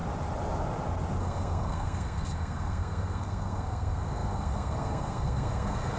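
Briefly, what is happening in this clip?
Steady low outdoor rumble, with a few light clicks as rubber-jacketed copper cables are shifted by hand in a metal bin.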